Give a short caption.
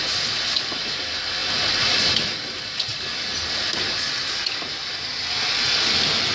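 Automatic lighter assembly machinery running: a steady loud hiss with many small clicks and rattles from its pneumatic actuators and parts feeder.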